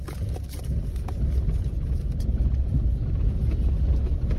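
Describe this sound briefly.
Car being driven: a steady low road and engine rumble heard inside the cabin.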